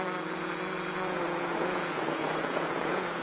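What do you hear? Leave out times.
Quadcopter drone's propellers and motors buzzing steadily in flight. The buzz's pitch wavers up and down as the drone manoeuvres.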